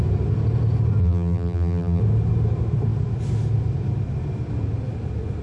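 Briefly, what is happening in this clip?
Cummins ISL9 diesel engine of a NABI 40-SFW transit bus running steadily, heard from inside the bus.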